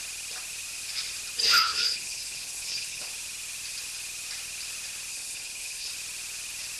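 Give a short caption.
A steady high-pitched whine, with scattered light knocks and clicks of a classroom.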